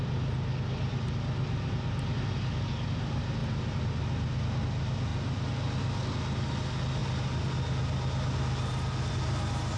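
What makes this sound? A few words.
diesel locomotive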